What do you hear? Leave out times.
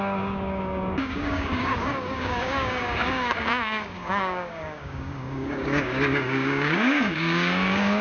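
Rally cars, Renault Clios among them, passing one after another on a tarmac stage. The engines rev hard through the gears, the note stepping at each gear change, falling as they slow and climbing again as they accelerate away.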